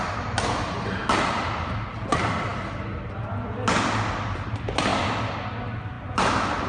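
Badminton rackets hitting a shuttlecock back and forth in a doubles rally: seven sharp cracks at uneven intervals, each ringing on in a long echo from the large hall.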